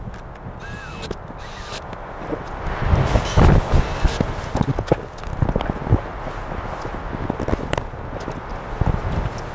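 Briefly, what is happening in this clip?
Scattered faint knocks, taps and footsteps of someone moving about and handling things.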